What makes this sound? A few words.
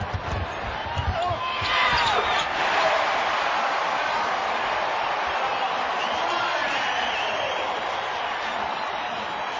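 crowd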